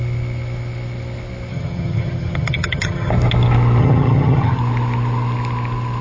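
Steady low hum of a saltwater aquarium's pump, heard through a camera submerged in the tank. A few sharp clicks and a knock come about three seconds in.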